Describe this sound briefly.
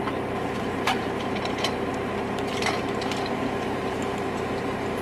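Rail motor car's engine running steadily at idle.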